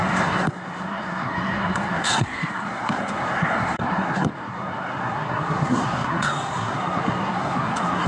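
A football being struck during goalkeeper shot-stopping practice: about six short, sharp knocks spread a second or two apart, over a steady outdoor background hiss.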